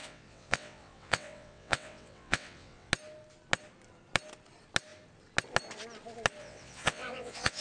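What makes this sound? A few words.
hammer on anvil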